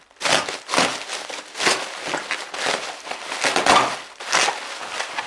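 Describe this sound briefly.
Bubble wrap and plastic packaging being handled and unwrapped, with irregular crinkling and rustling.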